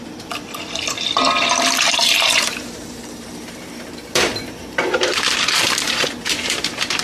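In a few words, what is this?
pouring liquid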